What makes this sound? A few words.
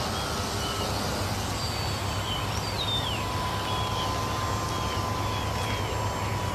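model airplane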